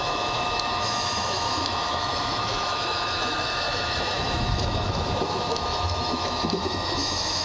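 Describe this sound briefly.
Underwater scooter (diver propulsion vehicle) motor heard underwater: a steady electric whine over a hiss, with a few short bursts of exhaled regulator bubbles.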